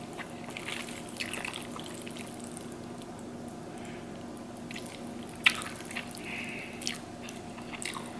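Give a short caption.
Close-up eating sounds of a person chewing and slurping black bean noodles, wet mouth noises broken by many short sharp smacks and clicks. A steady low hum runs underneath.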